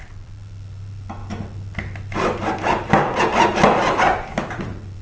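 Cordless drill driving a screw through a ballast circuit board into a sheet-metal mounting frame: a rough, grinding rasp lasting about two and a half seconds, starting about two seconds in, after a few brief handling knocks.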